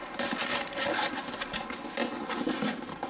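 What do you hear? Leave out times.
A cardboard box being opened by hand: its flaps and paper lining are pulled and handled in a quick run of crackles, scrapes and taps.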